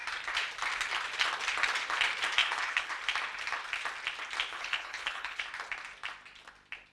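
Audience applause in a theatre, starting suddenly and dying away with a few last scattered claps near the end.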